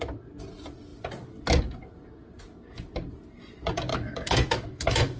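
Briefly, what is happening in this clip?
Cooking utensils, a slotted spoon among them, clicking and scraping against a nonstick skillet as noodles are tossed and stirred: irregular clacks and knocks throughout.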